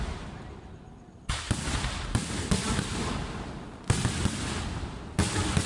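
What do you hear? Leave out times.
Aerial fireworks shells bursting overhead.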